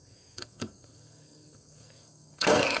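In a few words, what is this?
nail gun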